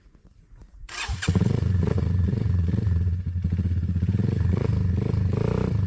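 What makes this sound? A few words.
motorcycle engine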